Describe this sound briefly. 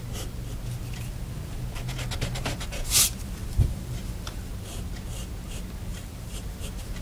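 Pencil scratching on sketchbook paper in short drawing strokes.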